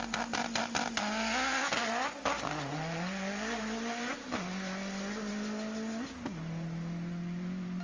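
Subaru Impreza drag car's EJ20 engine at full throttle down the strip. It starts held at high revs with a rapid crackle over it, then pulls hard, the pitch climbing and dropping at upshifts about 2.5, 4.2 and 6.2 seconds in.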